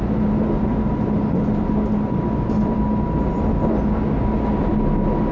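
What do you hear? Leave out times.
Running sound inside a Shinkeisei Series 8900 motor car with Mitsubishi IGBT-VVVF traction control: a steady rumble of wheels on rail.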